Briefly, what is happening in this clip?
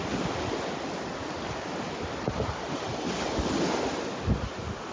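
Rough Gulf surf breaking and washing up the beach.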